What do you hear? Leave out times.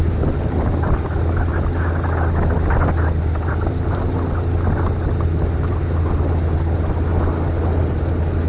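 Outboard motor of a 16-foot fishing boat running steadily under way, a constant low drone with water and wind noise from the moving boat.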